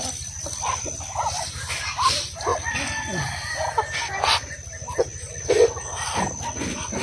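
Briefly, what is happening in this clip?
Farmyard poultry calling: many short clucks and calls scattered throughout, over a steady low hum.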